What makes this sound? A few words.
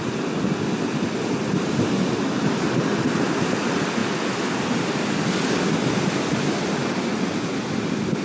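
ocean waves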